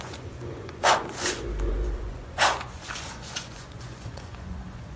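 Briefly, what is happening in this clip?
Ballpoint pen and clear plastic ruler on a sheet of paper.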